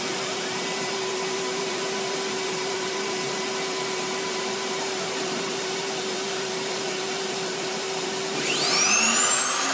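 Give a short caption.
Vacuum cleaner running steadily for dust extraction on a DIY CNC router.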